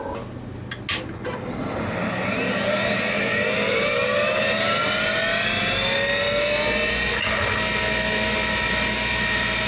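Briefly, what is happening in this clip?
Vintage 5.25-inch MFM hard drive powered up with a click.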